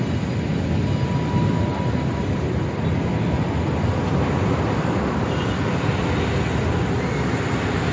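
Steady rumble of a car driving: road and engine noise heard while moving, without any sudden events.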